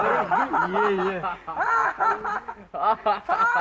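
Laughter: a voice snickering and chuckling in short broken bursts, with quicker chopped bursts near the end.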